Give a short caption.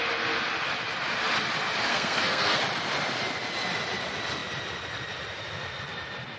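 Boeing 747's four jet engines at takeoff power as the aircraft passes.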